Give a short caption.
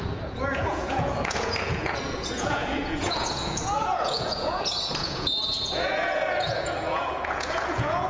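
Live sound of an indoor basketball game: a basketball bouncing on the hardwood court among players' voices and calls, echoing in a large gym.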